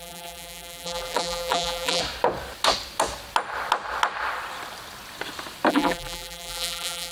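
Wood being chopped: nine sharp blows in quick, even succession, about three a second, then a short clatter of knocks about two seconds later.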